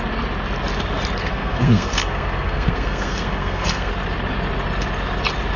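A man biting and chewing gelatinous pig feet close to the microphone, with a few short wet clicks and smacks, over a steady background hum.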